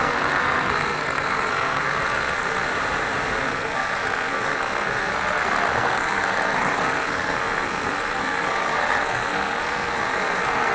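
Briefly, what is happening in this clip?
Freight train of autorack cars rolling steadily past, a continuous clatter and rumble of steel wheels on the rail.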